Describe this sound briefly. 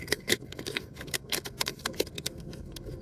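Irregular metallic clinks, knocks and rattles as bolts, a pulley and hand tools are handled while the front of a Perkins Prima M50 marine diesel is stripped and its plastic timing-belt cover is worked off. A faint steady low hum sits underneath.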